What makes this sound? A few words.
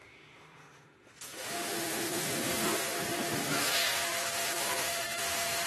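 pressure washer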